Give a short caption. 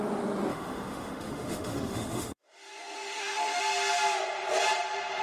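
A business jet's engines running as it rolls on the runway, a steady noise without a clear pitch.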